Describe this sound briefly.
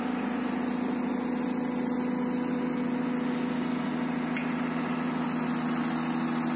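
Diesel engine of a Tata Hitachi EX110 crawler excavator running steadily as the machine crawls down off a truck bed.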